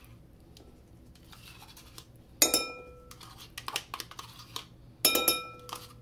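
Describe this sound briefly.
A metal spoon clinking against a white ceramic bowl, which rings briefly after each strike.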